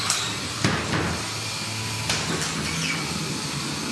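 Combat robots fighting in the arena: a steady low hum with a sharp bang about a second in and a few lighter knocks as the robots hit each other and the arena wall.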